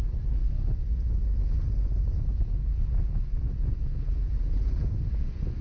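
Strong wind buffeting the microphone in a steady low rumble, over the wash of waves against a small boat's hull.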